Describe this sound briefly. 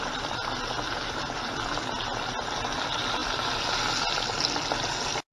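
Cornmeal-coated fish fillets deep-frying in hot oil in a pot, a steady sizzle.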